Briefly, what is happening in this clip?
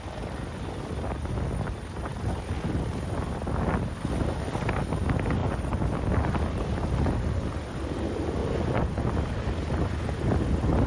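Bell 412 twin-turbine helicopter running at close range, its four-blade main rotor beating steadily as it hovers low, touches down on its skids and keeps turning on the ground.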